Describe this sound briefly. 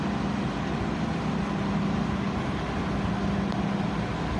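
John Deere combine harvester running steadily while harvesting grain, a constant machine drone that grows louder as the combine draws closer.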